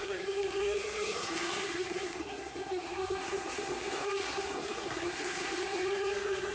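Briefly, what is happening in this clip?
Lightning sprint car's engine held at high revs as the car laps the dirt oval: a loud, steady high-pitched drone that wavers only slightly in pitch.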